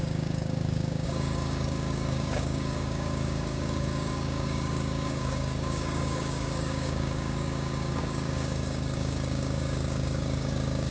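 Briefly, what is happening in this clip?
Small gas engine of a Wallenstein hydraulic log splitter running steadily while logs are split.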